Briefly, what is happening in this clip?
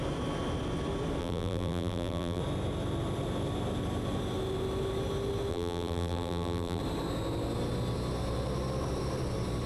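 Inside a 2003 New Flyer DE40LF diesel-electric hybrid bus under way: the Cummins ISB six-cylinder diesel and Allison EP40 hybrid drive running, with a steady low rumble and a whine that rises and falls in pitch several times as the bus speeds up and slows.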